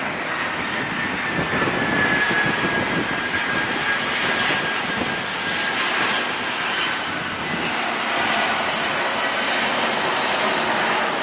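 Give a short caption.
Airbus A319 jet airliner on final approach with gear down, its twin turbofan engines making a steady rushing noise that grows louder as it comes close.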